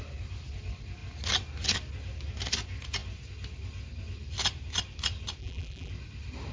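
Crisp fried chicken crust crackling as a piece is squeezed and handled close to the microphone: a string of short, sharp crackles in two clusters, over a steady low rumble.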